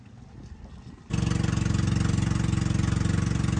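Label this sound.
engine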